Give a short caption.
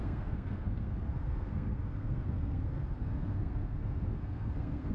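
BMW R1150R's 1130 cc boxer-twin engine running under way, mixed with dense low wind and road noise.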